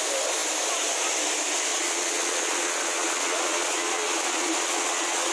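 Shallow mountain stream rushing and splashing over rock slabs in a small cascade below a waterfall: a steady rush of water with no deep rumble.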